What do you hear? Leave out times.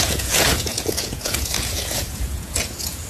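Dry fallen leaves rustling and crackling as hands and a knife push through forest leaf litter.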